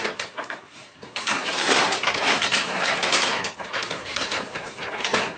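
Crinkling and rustling of a stiff brown paper sleeve as a snowboard is slid out of it and the wrapper is handled, a dense run of crackles.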